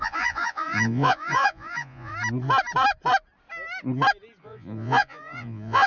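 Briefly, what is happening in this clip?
Geese honking and clucking: a fast string of short, pitched calls.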